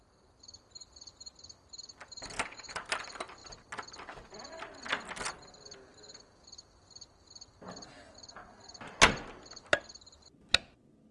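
A door being handled in a dark room: scattered clicks and knocks, the loudest about two thirds of the way through. Behind them runs a fast, even, high-pitched chirping that cuts off suddenly about a second before the end.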